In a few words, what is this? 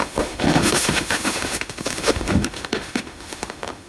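plastic wrap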